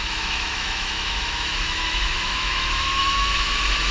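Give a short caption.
Onboard sound of a 270 cc four-stroke single-cylinder rental go-kart engine under racing load.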